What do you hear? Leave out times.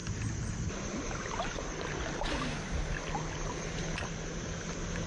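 Creek water sloshing and trickling around a wading angler's legs, over a steady high insect drone.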